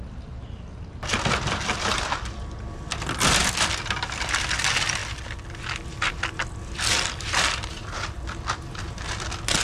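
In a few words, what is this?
grain pouring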